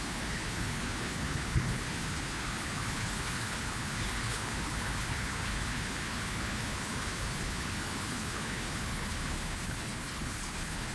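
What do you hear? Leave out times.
Heavy rain pouring onto a wet street and pavement, a steady hiss throughout.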